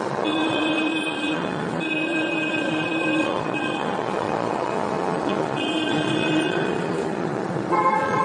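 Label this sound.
car horn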